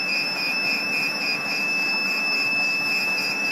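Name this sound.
machine alarm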